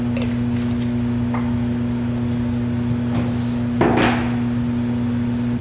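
Over-the-range microwave oven running with a steady electrical hum. A louder knock and rattle comes about three and a half seconds in as the door is handled, and near the end the hum cuts off suddenly as the door is opened and the oven stops.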